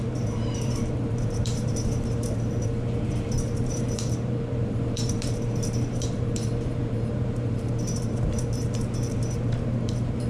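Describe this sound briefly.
Cat toys batted around by playing kittens on a hardwood floor: scattered light clicks and brief metallic jingles, over a steady low hum.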